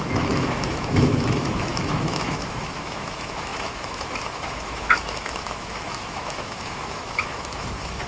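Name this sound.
thunderstorm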